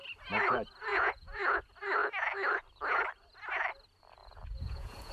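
Frogs croaking in a run of about eight loud calls, roughly two a second, that stop about three and a half seconds in. A faint steady high-pitched whine runs underneath.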